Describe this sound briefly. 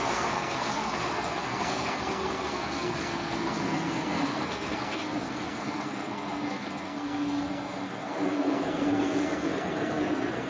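MTR M-Train electric multiple unit running in a tunnel, heard from inside the car.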